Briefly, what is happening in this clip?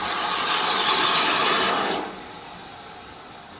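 Ex-GWR 0-6-2T steam tank locomotive hauling coaches, approaching and passing directly underneath.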